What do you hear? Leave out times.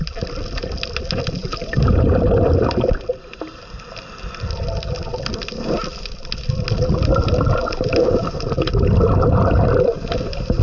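Scuba diver breathing underwater through a regulator.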